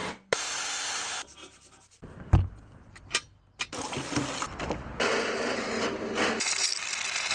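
A quick-cut string of workshop sounds: sharp knocks of a wooden mallet, a heavy thump a little under two and a half seconds in, stretches of rubbing and scraping, and near the end a grinder cutting metal with a high whine.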